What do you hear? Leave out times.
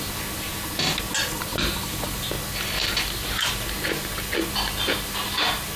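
Typing on a computer keyboard.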